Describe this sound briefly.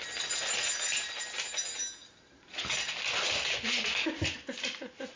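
Puppy whining and giving short barks in a few bursts, worked up by a wrapped present held out in front of it.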